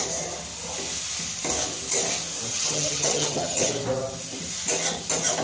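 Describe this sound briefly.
Spatula stirring and scraping prawns in thick masala in a metal kadai, with irregular sharp clinks against the pan over a steady light sizzle of the frying masala.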